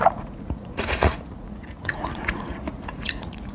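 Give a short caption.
Close-miked eating sounds: spicy Buldak stir-fried noodles being slurped and chewed, with a steady run of wet mouth clicks and smacks and a few longer slurps.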